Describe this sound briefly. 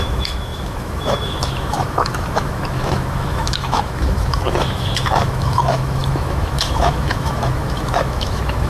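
Close-up eating sounds of a man eating rice and curry by hand: chewing with many wet smacks and clicks of the lips and tongue, over a low steady hum.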